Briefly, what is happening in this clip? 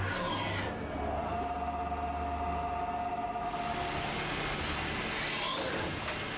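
2008 Müga XP4 42 SM CNC lathe running.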